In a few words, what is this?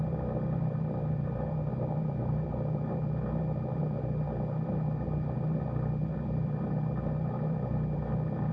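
aircraft engine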